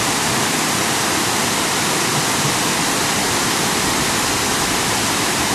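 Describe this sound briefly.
Forest stream rushing over small waterfalls.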